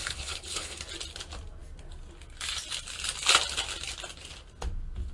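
Foil baseball-card pack wrappers being torn open by hand, with crinkling of the foil, in several short rips, the loudest about three and a half seconds in.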